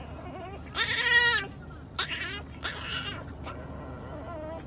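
French bulldog puppy whining in high, wavering cries: one long loud cry about a second in, then several shorter, quieter ones.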